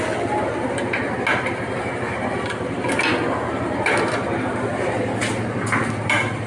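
A steady low hum, with about five short, sharp clicks and knocks of small parts and tools being handled.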